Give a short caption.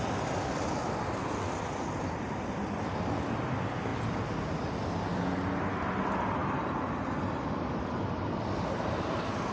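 ChS8 electric locomotive moving slowly through the station, a steady hum and rumble.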